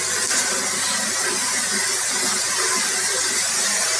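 Steady low hum with hiss, and a single short click near the end.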